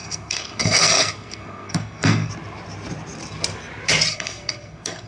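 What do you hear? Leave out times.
Screwdriver turning small screws out of the back plate of an LED ceiling panel light: scattered sharp clicks as the screws and driver tip work.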